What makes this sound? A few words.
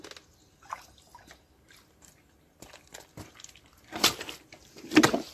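handling noise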